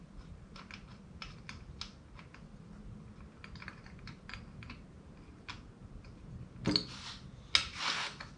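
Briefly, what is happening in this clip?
Small metal clicks and clinks of engine parts being handled as the cylinder head of a Predator 212 Hemi engine is fitted to the block and its head bolts are set in place.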